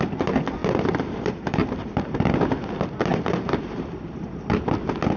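Aerial fireworks bursting in quick succession: an irregular run of sharp bangs and crackling pops, with a short lull about three and a half seconds in before more bursts.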